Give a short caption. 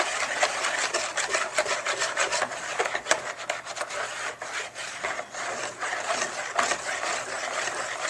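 Wire whisk beating thin crepe batter in a bowl: a fast, steady swishing with the wires clicking and scraping against the bowl.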